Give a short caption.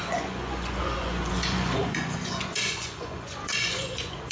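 Metal spoon and fork clinking and scraping against ceramic plates while eating noodles: a string of sharp clinks, about six loud ones, spread unevenly.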